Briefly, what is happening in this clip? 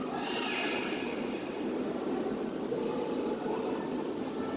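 Steady, echoing noise of an indoor pool room, with water sloshing as a child paddles on a foam pool noodle.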